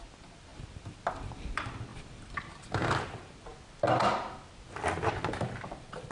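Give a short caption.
Handling of a 3D-printed plastic duct and its metal thumbscrews on an aluminium laser bed: scattered clicks and knocks, with two stretches of light rattling as the thumbscrews are turned.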